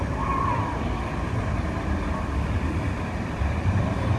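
Street traffic: cars driving past below, with engine and tyre noise growing louder as a pickup truck passes near the end, and wind rumbling on the microphone.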